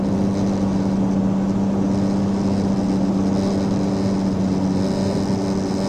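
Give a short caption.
Cirrus SR22's six-cylinder Continental piston engine and propeller droning steadily, heard inside the cabin on final approach.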